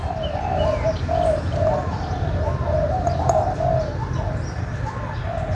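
A bird calling in a quick, steady series of short notes, two or three a second, with a few faint higher chirps early in the series, over a low background rumble.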